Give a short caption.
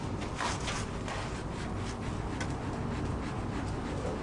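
A handful of short scrapes and taps from handmade candy being worked by hand on a work table, over a faint steady room hum.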